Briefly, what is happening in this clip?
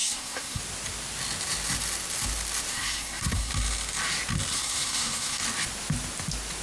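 Civivi Baby Banter small folding pocket knife cutting into a whole apple on a wooden cutting board: scattered quiet crunches, clicks and soft knocks as the blade is worked into the fruit and the board is bumped.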